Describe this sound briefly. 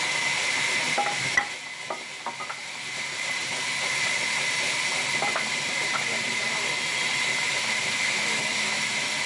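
Large log band saw running and ripping a log lengthwise: a steady high-pitched whine over hiss.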